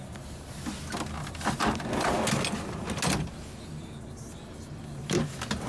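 A truck cab's pull-out fridge drawer is handled with plastic rattles and scrapes, then pushed shut with a sharp knock near the end. A steady low hum runs underneath.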